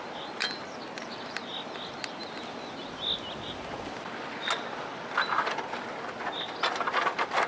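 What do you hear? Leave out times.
Twigs and small sticks clicking and snapping against the steel of a small camp wood stove as a gloved hand packs them into the firebox.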